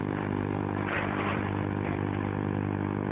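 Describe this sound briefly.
A steady low hum made of several even tones, with a few faint brief noises over it.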